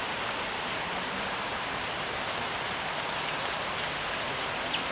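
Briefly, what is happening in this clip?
A steady rushing hiss under a few faint clicks and a quick double high chirp from small birds feeding at a bird table of sunflower seeds.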